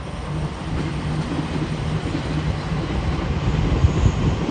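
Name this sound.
train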